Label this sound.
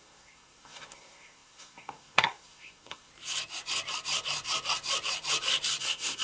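file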